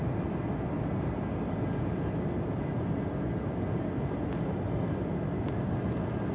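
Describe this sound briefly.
Steady cabin noise of a jet airliner in flight, heard from a window seat: a loud, even, deep rush of engine and airflow noise.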